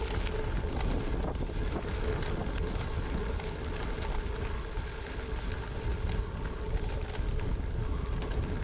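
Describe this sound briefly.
Wind buffeting the microphone as a gravel bike rolls along a dirt road, with the tyres crunching over loose gravel and a few low thumps from bumps.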